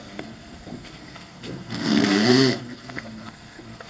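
A man laughing: one loud, rough burst of laughter about halfway through, lasting under a second.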